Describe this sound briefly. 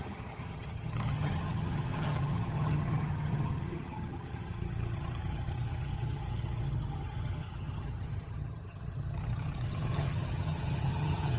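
Sonalika compact tractor's diesel engine revving.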